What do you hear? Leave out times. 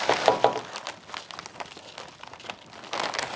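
Zip-top plastic bag crinkling as brittle pieces of freeze-dried egg slide off a metal freeze-dryer tray into it.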